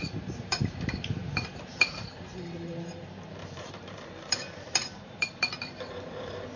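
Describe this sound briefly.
A metal spoon and fork clinking and scraping on a plate while eating, in sharp irregular clinks, often several in quick succession.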